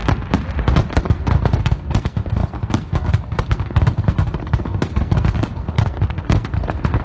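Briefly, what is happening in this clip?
Fireworks display: aerial shells booming continuously under a dense wash of crackle.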